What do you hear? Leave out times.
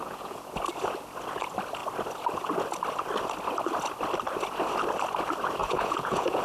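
A kayak being paddled: irregular splashing, sloshing and dripping of water from the paddle strokes, with small knocks.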